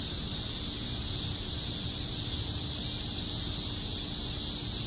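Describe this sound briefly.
Cicadas buzzing: a steady, unbroken high-pitched drone, over a low rumble and a faint steady hum.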